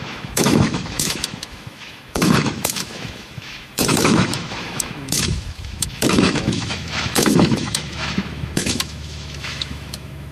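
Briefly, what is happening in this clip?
Rifle fire from several 5.56 mm M4 and M27 rifles on a firing line.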